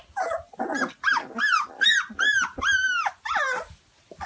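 Young puppies yipping: a run of about six short, high yips, each rising and falling in pitch, after some lower, rougher growling at the start.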